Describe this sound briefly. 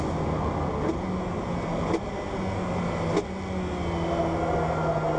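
Ferrari 488 Pista's twin-turbo V8 heard from inside the cabin, running hard on a track lap. Its pitch rises and falls with speed and steps down abruptly several times, each step with a short crack.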